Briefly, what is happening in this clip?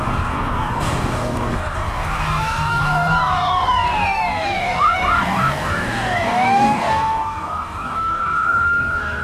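Several police car sirens sounding at once, overlapping wails rising and falling, with stretches of rapid yelp.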